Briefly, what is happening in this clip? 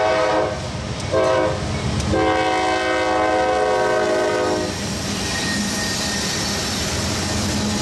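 Norfolk Southern freight locomotive's horn sounding the grade-crossing signal, long, long, short, long, as the train approaches. After the last blast the locomotive and its covered hopper cars pass close by with steady wheel-on-rail noise.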